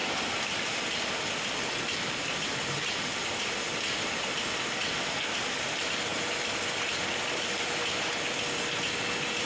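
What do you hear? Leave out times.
Egg-breaking line's conveyors running steadily.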